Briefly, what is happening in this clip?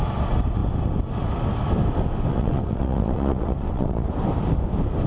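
Vehicle engine running, with road and wind noise, heard from a camera mounted low on a moving vehicle.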